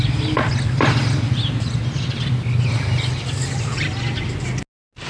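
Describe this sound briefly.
Small birds chirping now and then over a steady low hum.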